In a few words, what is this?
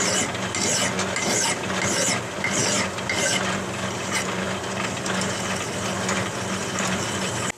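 file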